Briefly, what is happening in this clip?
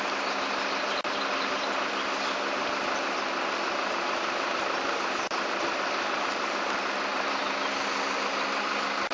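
Crane truck's engine running steadily, an even hum with no change in speed.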